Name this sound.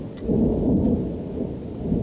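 wind, fishing reel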